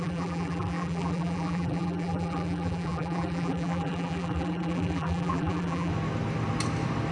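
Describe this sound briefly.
Passenger train being pushed slowly backwards past at shunting speed: a steady low diesel hum over the rolling of the coaches' wheels.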